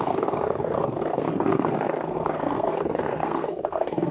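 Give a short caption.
HEXBUG Nano Flash buzzing and rattling on a plastic track, driven along by its small vibration motor.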